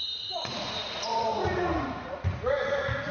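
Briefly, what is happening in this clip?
Live sound of an indoor basketball game: the ball bouncing on the hardwood floor and players calling out, echoing in a large gym.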